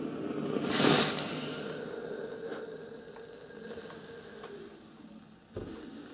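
Rowenta Steamforce DW9230 steam iron letting off a shot of steam: a loud hiss about a second in that slowly fades. About five and a half seconds in, the iron knocks down onto the ironing board.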